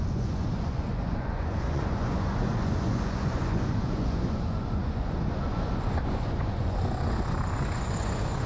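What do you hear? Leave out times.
A car being driven at steady speed: constant low rumble of engine and tyres on the road, with some wind noise.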